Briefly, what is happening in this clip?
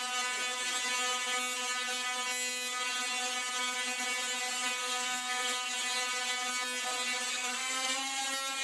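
A 10 kVA double-resonant solid-state Tesla coil (DRSSTC) firing, its spark discharges making a loud, steady, rasping buzz whose pitch is set by the interrupter's pulse rate.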